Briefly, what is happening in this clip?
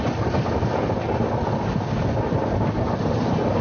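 Moving passenger train heard from an open coach door: steady rumble of wheels on rails with clickety-clack over the rail joints.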